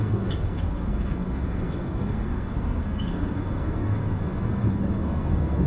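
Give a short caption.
Steady low rumble of a train running on the tracks at an S-Bahn station.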